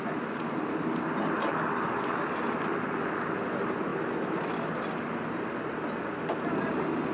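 Pickup tow truck's engine running steadily as it tows a drone aircraft along the runway, with a couple of faint clicks.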